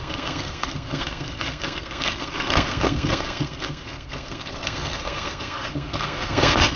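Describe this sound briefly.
Unpacking noise: a cardboard box opened and a printer in a plastic bag and foam packing lifted out, with continuous plastic crinkling and rustling and scattered sharp clicks.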